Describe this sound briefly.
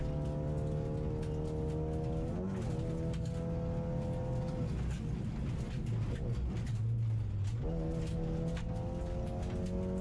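Rally car engine revving hard, heard from inside the cabin.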